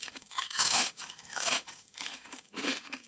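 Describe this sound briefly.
Close-miked crunching and chewing of a deep-fried galbi (short-rib) dumpling, its crisp fried wrapper crackling with each bite.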